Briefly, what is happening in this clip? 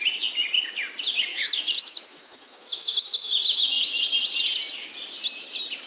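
Birdsong.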